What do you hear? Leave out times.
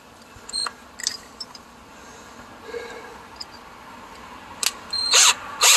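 Cordless drill and its chuck being handled and swapped by hand: scattered clicks and knocks.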